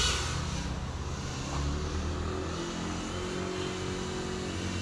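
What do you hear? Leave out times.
FPV quadcopter's motors and propellers whining.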